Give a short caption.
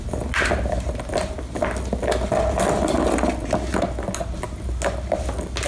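Small plastic wiffle balls being handled, tossed and caught with gloved hands: scattered light clicks and taps at irregular moments, over a faint steady low hum.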